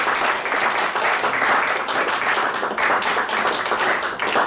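A small audience applauding, many hands clapping steadily together.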